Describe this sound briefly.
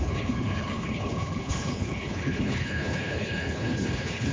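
Freight train of autorack cars rolling past close by: a steady rumble of steel wheels on rail.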